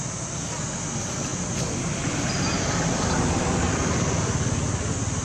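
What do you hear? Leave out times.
Motor vehicle engines running steadily, swelling and fading a few times, over a steady high hiss.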